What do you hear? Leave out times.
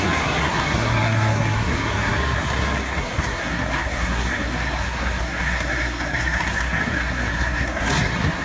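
Heavy diesel semi trucks idling and running at low speed while the tractor is maneuvered onto the trailer.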